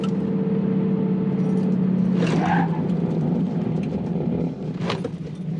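Whipple-supercharged Ford F-150's V8 engine running steadily with road noise while the truck drives, the sound dropping a little about four and a half seconds in.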